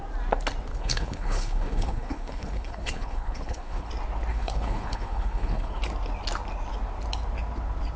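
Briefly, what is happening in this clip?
Close-miked chewing and biting of soft cocoa-dusted, cream-filled mochi: wet mouth clicks and smacks at an irregular pace, over a steady low hum.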